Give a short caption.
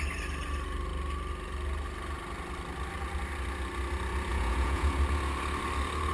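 Go-kart's motor running on the move as it laps a track, its note swelling and easing with the throttle over a heavy, continuous low rumble of chassis vibration and wind on the onboard microphone.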